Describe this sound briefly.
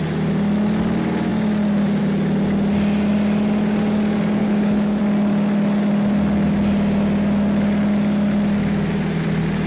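North American T-6 Harvard's nine-cylinder Pratt & Whitney R-1340 radial engine and propeller, heard from inside the cockpit in flight.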